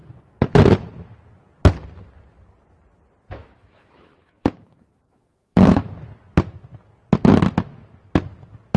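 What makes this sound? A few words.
fireworks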